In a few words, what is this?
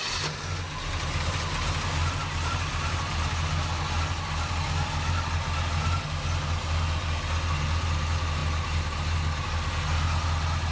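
car engine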